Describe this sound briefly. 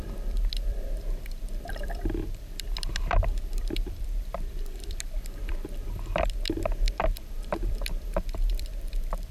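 Underwater water movement heard through a GoPro Hero4's sealed waterproof housing: a continuous muffled low rumble with many scattered sharp clicks and ticks.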